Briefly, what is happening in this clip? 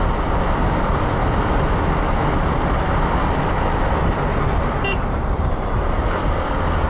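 Hero Xpulse 200 single-cylinder motorcycle ridden through traffic: engine running.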